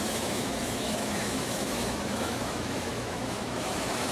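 Steady, even rumbling background noise with no distinct knocks or clicks.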